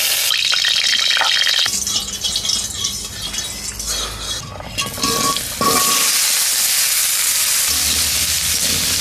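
Oil sizzling in a wok; about five and a half seconds in, diced potatoes are tipped into the hot oil and fry with a steady sizzle while being stirred with a metal spatula.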